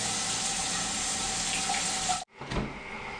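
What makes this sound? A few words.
shower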